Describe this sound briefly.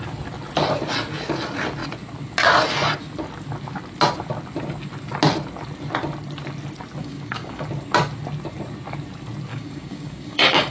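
A pot of chicken soup at a rolling boil, with a steady low hum underneath. About ten sharp clinks and knocks of a metal ladle against the aluminium pot are scattered throughout, a few of them ringing briefly.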